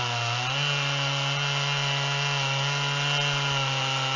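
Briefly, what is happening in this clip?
Chainsaw on a chainsaw mill idling.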